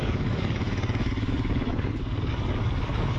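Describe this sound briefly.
Royal Enfield Himalayan's single-cylinder engine running steadily as the motorcycle is ridden along a rough dirt track, heard close from the bike.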